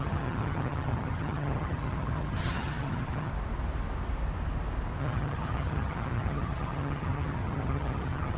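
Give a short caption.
Freight train of autorack cars rolling past: a steady low rumble of steel wheels on the rails.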